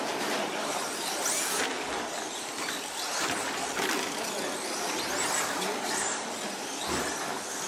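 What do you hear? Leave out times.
RC short-course trucks racing, their motors whining up and down in pitch as they accelerate and brake, over a steady hiss.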